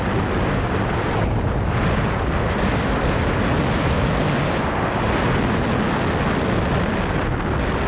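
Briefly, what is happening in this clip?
Yamaha Tricity 125 scooter's single-cylinder engine humming as it pulls away at low speed.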